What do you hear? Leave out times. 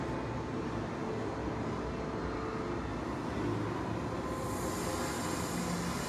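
Steady railway-station din from the Hogwarts Express platform, with train sounds in it.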